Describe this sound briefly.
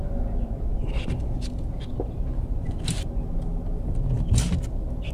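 Scattered rustles, scrapes and light clicks of hands working a spiny porcupinefish on a cutting board with a cloth and a blade.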